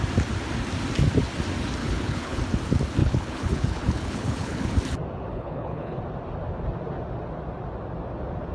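Heavy typhoon rain pouring down, with wind gusts buffeting the microphone. About four and a half seconds in it cuts to a steady, duller rush of storm wind and surf.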